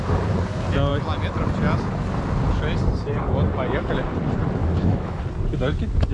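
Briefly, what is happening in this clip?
Jeep Grand Cherokee WK2 engine running low and steady as the SUV drives slowly through snow, with wind buffeting the microphone.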